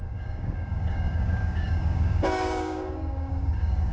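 Approaching diesel freight locomotive: a steady low engine rumble, with a blast of its air horn coming in about halfway through, held for about half a second and then trailing away.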